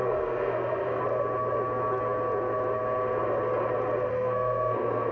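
HR2510 radio receiving a busy channel on 27.025 MHz between transmissions: static and hum with several steady whistle tones from overlapping carriers, and faint garbled voices underneath.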